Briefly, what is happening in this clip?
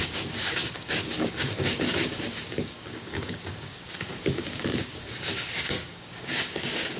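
Knife and fork cutting pancakes on a plate: faint scrapes and light clinks of the cutlery against the plate.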